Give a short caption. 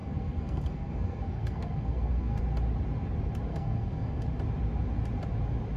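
Steady low cabin hum of a parked Chevrolet Tahoe idling, its 5.3-litre V8 running at rest, with a few faint clicks from the steering-wheel buttons as the gauge-cluster pages are changed.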